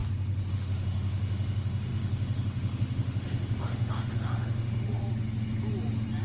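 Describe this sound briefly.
The 1973 Plymouth Scamp's engine running at a steady idle.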